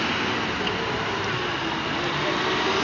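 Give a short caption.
Steady street traffic noise.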